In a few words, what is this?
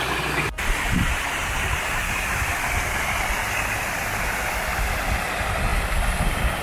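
waterfall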